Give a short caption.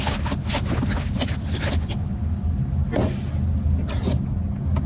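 Hand-played slime giving quiet, scattered sticky clicks and pops as it is poked, stretched and pressed.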